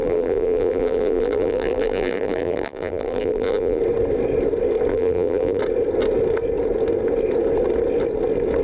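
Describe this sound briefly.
Wind and road noise of a bicycle riding along a paved path: a steady, loud rushing drone with small rattles. It dips briefly a few times.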